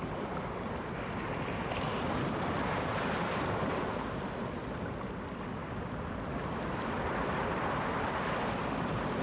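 Small ocean waves washing up onto a sandy beach. The surge peaks about three and a half seconds in and builds again near the end.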